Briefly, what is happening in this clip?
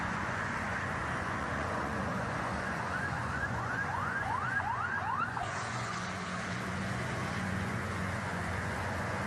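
Toll-road traffic rushing past.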